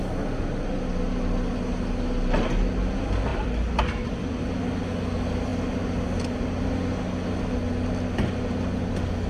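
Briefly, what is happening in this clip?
Hyundai crawler excavator's diesel engine running steadily under load while it digs, swings and loads a dump truck, a constant low drone.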